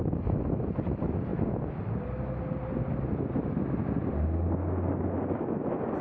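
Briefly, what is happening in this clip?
Wind buffeting the microphone on a small motorboat running at about seven knots through choppy water, with the rush of spray and the hull slapping the waves.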